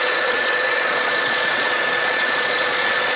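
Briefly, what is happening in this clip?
MTH ES44AC model locomotive running steadily along the track, heard from on board the train: a constant whine with two held tones over an even rushing noise.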